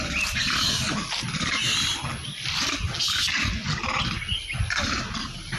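Vervet monkeys in a troop calling: scattered, irregular high-pitched cries and chatter, the loudest about three seconds in.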